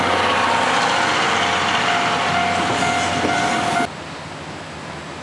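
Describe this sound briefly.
C11 207 steam tank locomotive passing close by, working with chuffing exhaust that swells as it goes past.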